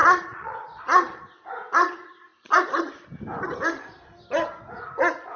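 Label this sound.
dog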